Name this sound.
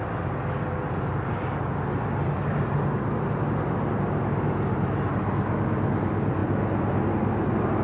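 vehicle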